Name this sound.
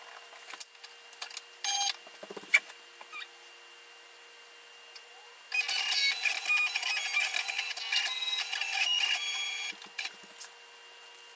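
cutting plotter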